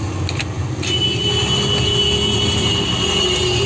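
A steady low mechanical hum with a thin high whine joining about a second in, and a couple of light clicks from fingers handling a phone's metal middle frame.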